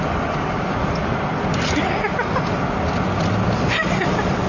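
Steady road and wind noise inside a moving car with the side window down. Two short pitched sounds come through it, about two seconds in and about four seconds in.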